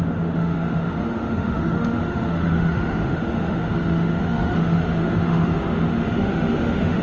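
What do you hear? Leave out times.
DB class 1440 (Alstom Coradia Continental) electric multiple unit pulling out and passing, its traction drive whining in several tones that rise slowly in pitch as it gathers speed.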